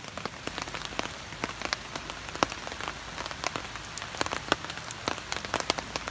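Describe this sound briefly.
Steady rain falling on a camping tarp and the forest around it.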